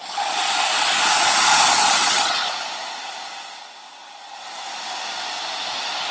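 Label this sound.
hair dryer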